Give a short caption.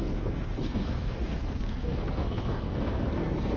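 Steady rush of wind buffeting the microphone, over the low rumble of a car driving on a dirt road.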